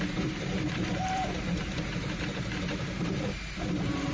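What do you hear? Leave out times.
Stepper motors of a desktop 3D printer whining as the printer moves its print head and bed, the pitch shifting from move to move.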